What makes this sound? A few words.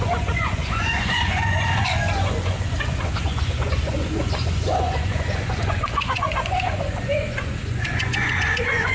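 rooster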